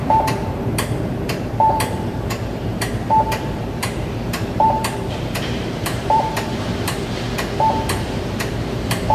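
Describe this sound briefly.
Polara Navigator accessible pedestrian signal push-button sounding a custom chirping-tick locate tone while the signal shows don't walk.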